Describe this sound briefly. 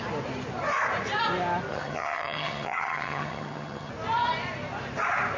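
A dog barking repeatedly, about a dozen short barks at irregular intervals with a couple of brief pauses.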